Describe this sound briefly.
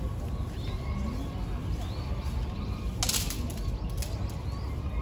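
An Asian elephant feeding on cut grass.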